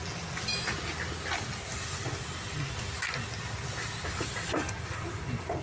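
Steady low hum with faint hiss, broken by a few scattered sharp clicks and knocks, the loudest two coming about three and a half and four and a half seconds in.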